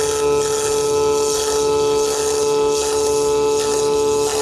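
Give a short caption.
MIG welding arc on steel plate.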